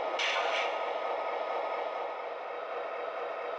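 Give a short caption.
MTH Proto-Sound 3.0 sound system of an O-scale SD50 model locomotive playing its diesel engine sound through the model's small speaker, a steady running sound, with four short sharp sounds standing out over it.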